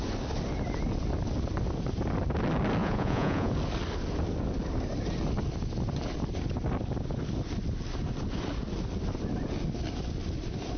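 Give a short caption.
Loud, steady wind rumble buffeting the microphone of a camera carried downhill at speed, over the scrape of the camera-holder sliding across packed, tracked snow.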